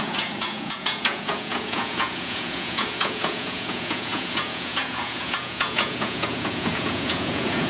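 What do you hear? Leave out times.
Chopped ribeye sizzling on a flat-top griddle while steel spatulas chop and scrape it, making rapid clicks and taps of metal on the steel plate.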